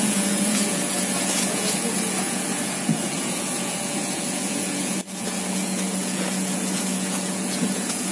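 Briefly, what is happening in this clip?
Steady rushing hum of an airliner cabin's air-conditioning with a constant low drone underneath, heard while the plane stands with passengers up in the aisle.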